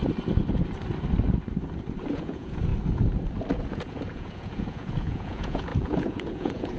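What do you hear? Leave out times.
Wind buffeting the microphone: an uneven low rumble that rises and falls without a break.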